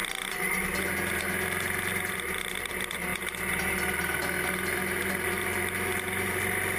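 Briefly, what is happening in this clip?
Trail motorcycle engine running steadily at cruising speed on a dirt track, picked up by a camera mounted on the bike.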